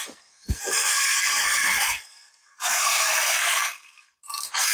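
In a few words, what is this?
clockwork toy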